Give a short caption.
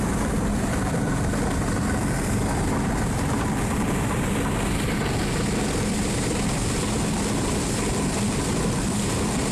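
PE/PP plastic film crushing and washing line running.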